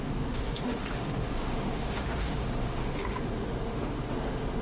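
Soft rustling and a few light clicks of things being handled at a car door, over a steady low hum.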